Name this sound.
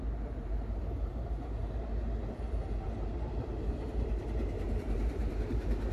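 train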